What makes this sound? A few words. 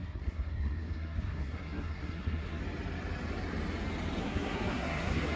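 vehicle engine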